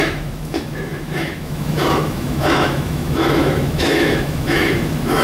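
A man breathing hard from exertion: short, audible breaths, a few faint ones at first, then stronger ones a little under one a second.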